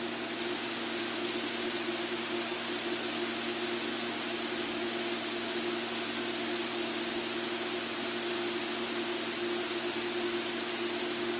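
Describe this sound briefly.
Cockpit noise of an Extra 300L aerobatic plane in steady flight: its Lycoming six-cylinder engine and propeller drone at a constant pitch under a rush of air, with a few steady whining tones on top.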